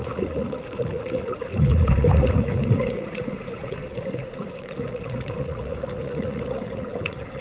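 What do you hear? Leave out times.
Muffled underwater sound through a camera housing.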